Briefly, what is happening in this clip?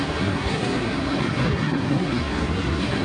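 Open-top hopper cars of a freight gravel train rolling past, a steady rumble with the wheels clicking over the rail joints.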